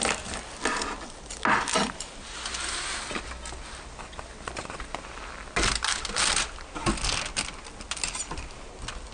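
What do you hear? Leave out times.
A large kitchen knife cutting through the crisp, charred skin of a baked eel on a wooden board: crunching, crackling cuts broken by sharp knocks of the blade reaching the board.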